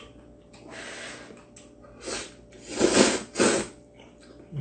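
A person slurping kalguksu noodles from a bowl: a short slurp about two seconds in, then two loud slurps close together around three seconds in.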